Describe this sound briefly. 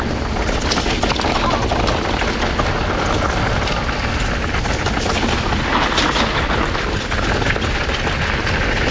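Mountain bike running down a rough enduro trail: a steady heavy rumble of wind on the microphone and tyres on rough ground, with frequent knocks and rattles from the bike.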